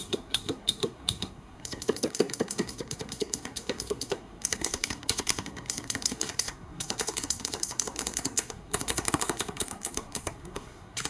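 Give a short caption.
Royal Kludge RK61 hot-swap mechanical keyboard with RK brown switches being typed on in a sound test.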